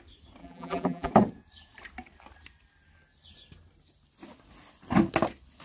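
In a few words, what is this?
water sloshing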